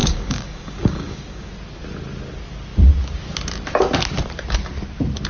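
Domestic cat purring with a low steady rumble, held right against the microphone, its fur rubbing and bumping on it in scattered clicks and one heavy dull thump about two and a half seconds in.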